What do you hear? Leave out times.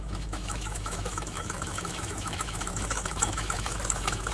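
Wire whisk scraping and clinking against stainless steel bowls while mixing pancake batter ingredients, with a few sharper knocks of metal on metal. A steady low hum runs underneath.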